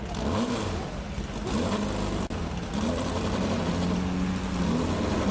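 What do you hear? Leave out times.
Rail buggy engine revving up and down again and again while its tyres dig through deep mud.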